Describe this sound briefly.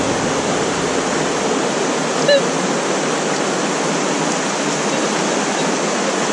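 Steady rushing of a fast-flowing river, with three short, sharp blips on top.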